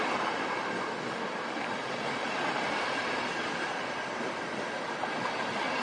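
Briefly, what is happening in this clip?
Passenger coaches rolling past at speed: a steady, even noise of wheels running on the rails.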